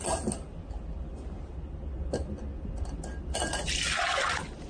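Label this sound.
knife chopping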